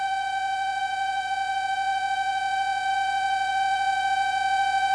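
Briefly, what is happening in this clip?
Tracker 3001-120 emergency siren sounding its steady alert signal.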